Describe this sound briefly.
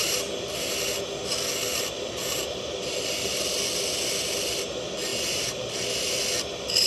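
Dental lab handpiece spinning a carbide bur, grinding the underside of a cast metal implant framework.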